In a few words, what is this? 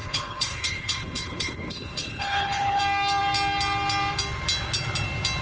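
crossing bell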